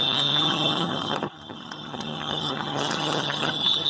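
Vehicle engines running in slow street traffic, with wind buffeting the microphone, over a steady high-pitched whine.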